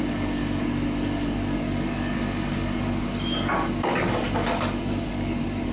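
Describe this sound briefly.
Steady low electric hum.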